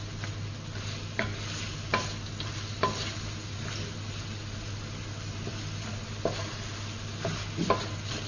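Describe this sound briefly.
Chicken pieces sizzling as they stir-fry in a wok, turned with a wooden spatula.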